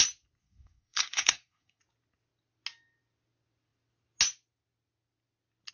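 Dry-fire clicks from an unloaded Polymer 80 PFC9 striker-fired pistol as its trigger is pulled and reset: a single sharp click, a quick group of three about half a second in, a faint tick, then single clicks about four seconds in and just before the end.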